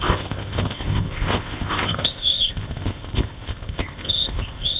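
Hoofbeats of a herd of horses trotting past on a gravel track, many irregular clops overlapping. Several short, high whistles come in over them in the second half.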